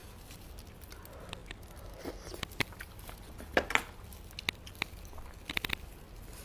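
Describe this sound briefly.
Close-miked eating sounds of soft roasted beef bone marrow.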